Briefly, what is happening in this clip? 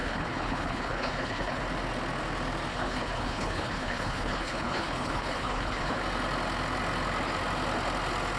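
Tractor engine running steadily while the tractor works a silage pit.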